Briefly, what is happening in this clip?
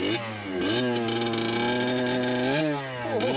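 Dirt bike engine revving hard.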